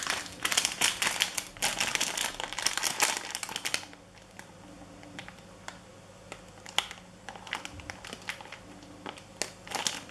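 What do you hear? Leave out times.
Clear plastic packaging sleeve crinkling as it is handled and opened by hand, in irregular bursts.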